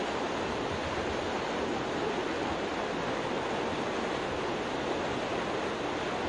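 A fast-flowing river rushing steadily, a constant noise of running water.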